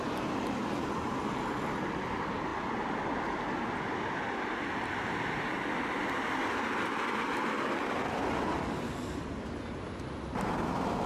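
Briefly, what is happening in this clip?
Urban road traffic: vehicles driving past.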